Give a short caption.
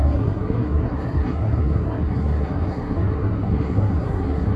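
Car driving at highway speed: a steady low rumble of road and engine noise, swelling and easing slowly, with a few faint clicks.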